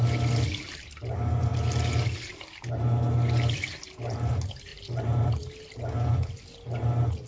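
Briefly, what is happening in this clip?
Panasonic 16 kg top-load washing machine agitating a wash load.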